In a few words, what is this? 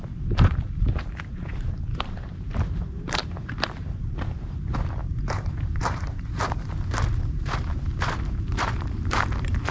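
footsteps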